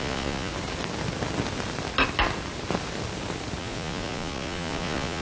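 Steady hiss from an old television soundtrack, with two short knocks a little over two seconds in and a few fainter ticks.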